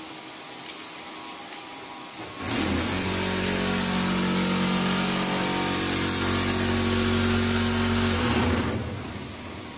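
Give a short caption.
Powder-handling machinery running.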